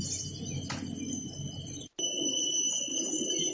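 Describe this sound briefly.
Insects droning in steady, high-pitched tones over faint outdoor ambience at a tropical lake edge.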